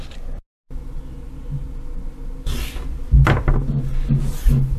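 Clicks, knocks and rustles of a small plastic power-supply case being handled as its mains transformer and circuit board are fitted back in: a sharp click at the start, then a sharper knock and clatter past the middle.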